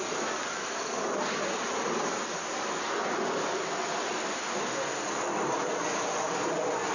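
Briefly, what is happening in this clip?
Cicadas droning steadily at a high pitch.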